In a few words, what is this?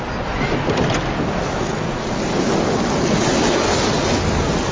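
rushing noise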